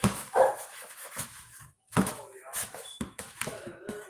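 Butter slime being squished and kneaded by hand in a plastic bowl: irregular wet squelches and clicks, a few of them louder.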